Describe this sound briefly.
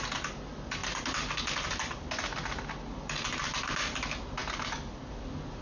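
Typing on a computer keyboard: three quick bursts of keystrokes with short pauses between them.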